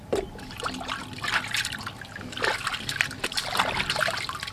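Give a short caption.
Water splashing and trickling in a stainless steel bowl as raw pig ears are washed by hand, with irregular splashes as the ears are lifted and the water runs off them.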